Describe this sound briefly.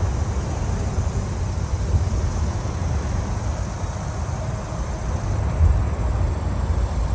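Outdoor summer ambience: insects chirring steadily over a constant low rumble.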